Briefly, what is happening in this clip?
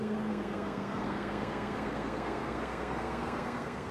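Heavy truck with a drawbar trailer driving past: engine drone with road and tyre noise.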